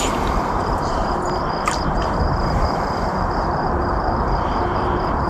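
Outdoor ambience: a steady low rumble of wind on the microphone, with a thin steady high tone starting about a second in and a few faint clicks.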